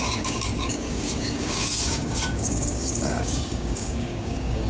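Scattered light clicks and clinks of kitchen utensils being handled, over a low background hiss.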